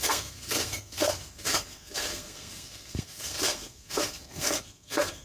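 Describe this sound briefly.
Cassava leaves being stripped from their stems by hand: scattered crisp snaps and rustles.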